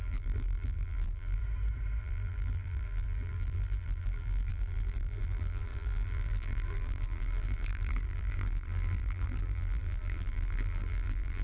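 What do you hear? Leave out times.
Off-road 4x4 driving over a dirt track and grass field, heard from an onboard camera.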